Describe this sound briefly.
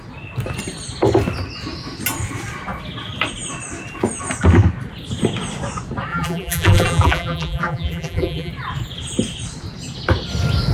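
Birds chirping, with scattered sharp clicks and knocks from hands working bowls of fresh cherries.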